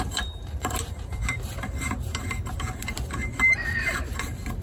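A few faint, scattered metallic clicks and light rubbing as hands fit a new brass pressure reducing valve and thread its union nut onto the pipe by hand.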